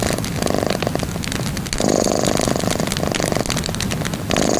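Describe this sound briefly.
Domestic cat purring steadily.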